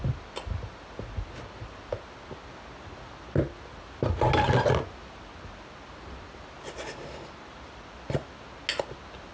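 Small plastic slime containers and their lids handled on a tabletop: scattered clicks and knocks, with the loudest clatter about four seconds in.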